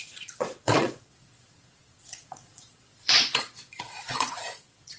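Ladle knocking against a pot and a glass jar while brine is ladled over shredded red cabbage: two sharper knocks, about one second and about three seconds in, with lighter clicks between.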